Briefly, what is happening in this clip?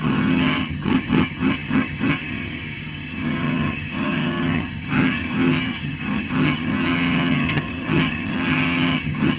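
2016 Yamaha YZ450FX single-cylinder four-stroke engine on a tracked snow bike, revving up and down in quick throttle bursts as it is ridden through deep powder.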